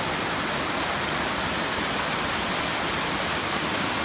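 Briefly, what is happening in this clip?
Mountain stream running over rocks in small cascades: a steady, even rush of water that cuts in and cuts off abruptly.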